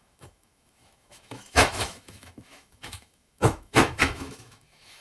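Empty cardboard carton handled and tossed aside: a loud sharp knock about two seconds in, then three quicker knocks and thumps of cardboard around the four-second mark.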